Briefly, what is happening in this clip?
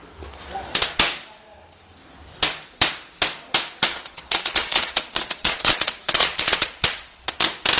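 Small firecrackers popping in an irregular string of sharp cracks.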